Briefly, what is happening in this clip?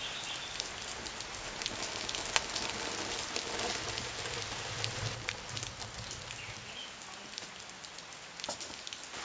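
Steady rain falling, an even hiss scattered with many small drips and splashes.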